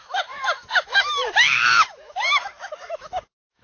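Domestic fowl giving quick, short, repeated cries, with a child screaming once about halfway through. The sound cuts off shortly before the end.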